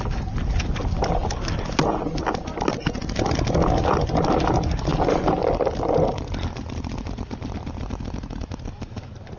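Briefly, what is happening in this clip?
Paintball markers firing rapid strings of shots.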